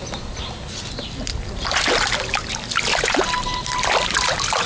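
A hooked crappie splashing at the water's surface beside a kayak as it is reeled in: a quick, irregular run of sharp splashes starting about two seconds in.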